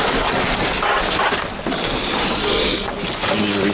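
Rustling and small clicks of gear and bags being rummaged through, with faint voices in the background late on.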